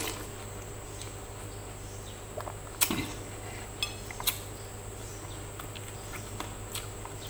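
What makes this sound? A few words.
eating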